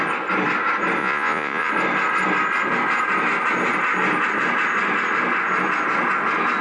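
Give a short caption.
Lionel O-gauge model steam locomotives running, their onboard sound systems giving a steady, rhythmic steam chuff with hiss, over the noise of the trains rolling on the rails.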